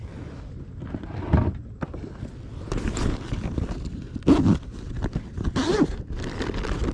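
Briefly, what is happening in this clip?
Handling noise from a plastic Plano tackle tray: clicks and knocks of the lid and compartments, and small metal hooks and tackle rattling as they are picked through.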